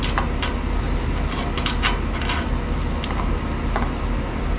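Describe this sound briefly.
Double-row steel timing chain and cam sprocket clinking and clicking as they are handled and worked onto the camshaft of a Pontiac 350 V8, with scattered light metallic clicks at irregular intervals over a steady low hum.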